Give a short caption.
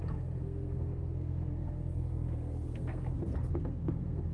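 Kato hydraulic crawler excavator's diesel engine running steadily, heard from inside the operator's cab.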